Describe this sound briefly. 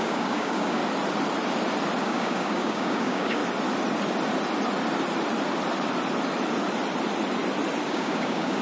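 Steady rush of a fast glacial meltwater stream running over rocks.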